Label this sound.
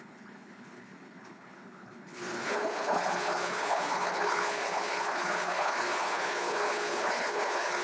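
pressure washer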